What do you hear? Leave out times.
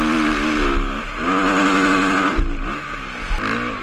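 Dirt bike engine held at high revs.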